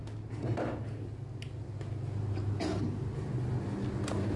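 A few sharp clicks and knocks as wire and pliers are handled, over a steady low motor hum that grows louder toward the end.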